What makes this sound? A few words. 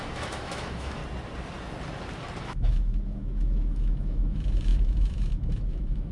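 motorcycle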